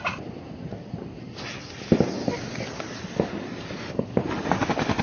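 Ground fountain firework hissing as it sprays sparks, starting suddenly a little under one and a half seconds in, with crackling building up near the end. A few low thumps sound while it burns.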